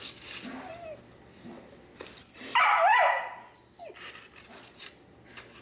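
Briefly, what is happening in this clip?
A crated dog whining and yelping: short, thin, high whines repeat throughout.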